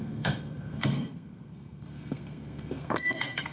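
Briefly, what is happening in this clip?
A hammer striking a steel punch to drive out a Jeep Cherokee XJ door hinge pin.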